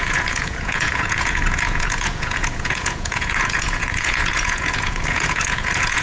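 A metal bar spoon stirring ice cubes in a round glass tumbler: ice clinks and rattles against the glass in a quick, continuous patter as the cocktail is stirred over ice to chill it.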